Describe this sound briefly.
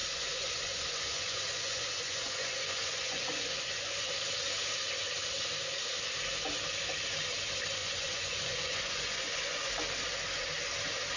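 Boiled lamb cubes sizzling as they brown in hot olive oil in a stainless steel pot, a steady frying hiss. A wooden spoon stirs them now and then with light knocks.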